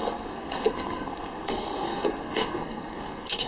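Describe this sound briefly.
Plastic shrink-wrap on a boxed Blu-ray set being slit with a utility knife and peeled off by hand, crinkling and crackling.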